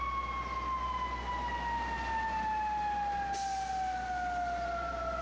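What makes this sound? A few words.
siren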